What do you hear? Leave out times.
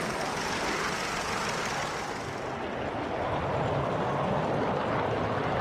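Gauge 1 model train running on garden railway track, a steady rushing noise with no distinct beat.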